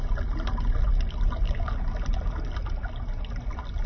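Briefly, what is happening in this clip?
Shallow rocky creek trickling over stones, a steady water sound.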